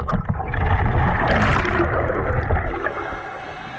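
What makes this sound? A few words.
underwater water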